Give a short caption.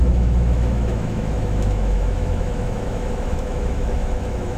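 Volvo B5LH hybrid bus heard from inside the passenger saloon.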